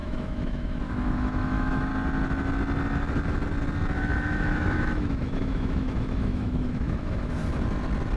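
Sport motorcycle engine running steadily at highway cruising speed, under a heavy rush of wind noise on the microphone. The engine note drops slightly about five seconds in.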